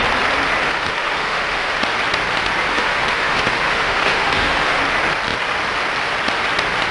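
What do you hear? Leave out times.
Steady rainfall.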